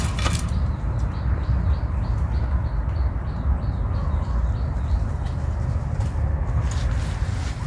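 Outdoor background sound: a steady low rumble with faint, short, high chirps repeating about four times a second, in the manner of birds.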